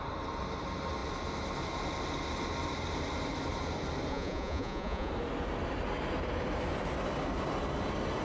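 A steady low rumble that slowly grows louder.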